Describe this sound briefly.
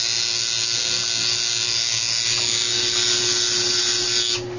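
Electric tattoo machine running with a steady buzz while tattooing skin.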